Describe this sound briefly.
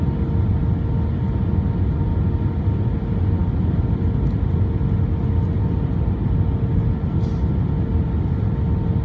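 Airbus A320 cabin noise on final approach with the flaps extended, heard from a seat over the wing: a steady rumble of engines and airflow.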